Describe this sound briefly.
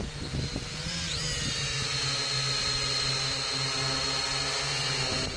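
Xtreem Fly Eye drone's electric motors and propellers heard from its onboard camera: a high whine that rises and falls in pitch as the motors speed up and slow down while the drone manoeuvres, over a heavy rush of wind buffeting the microphone.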